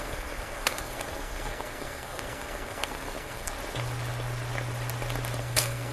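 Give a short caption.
Eggs cooking in the tomato sauce of a shakshuka in a pan, a steady sizzle and crackle. Now and then a sharper pop or spit cuts through.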